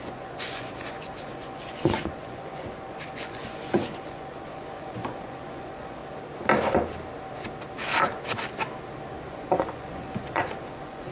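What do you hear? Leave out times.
Irregular knocks, taps and short scrapes of toy blocks being set down, pushed against a cardboard wall and slid across a tabletop, with a hand rubbing over the table surface. A faint steady hum runs underneath.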